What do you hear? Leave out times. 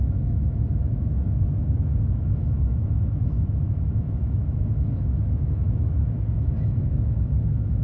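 Steady low rumble of the Shanghai Transrapid maglev train heard inside the passenger car while it cruises at its top speed of about 430 km/h, with a faint steady whine above the rumble.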